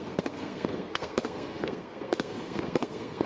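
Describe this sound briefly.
221-shot consumer fireworks cake (M221 The Godfather) firing a rapid, continuous barrage of shots and aerial bursts.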